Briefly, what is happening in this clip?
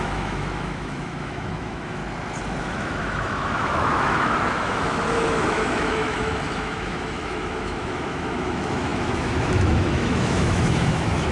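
Heavy diesel trucks and motorcycles passing on a busy road: engine and tyre noise swelling and fading as each vehicle goes by.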